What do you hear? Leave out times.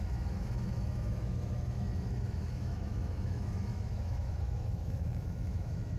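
Steady low rumble of a moving vehicle heard from inside its cabin.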